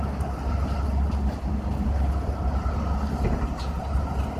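Steady low rumble of city street traffic and idling engines.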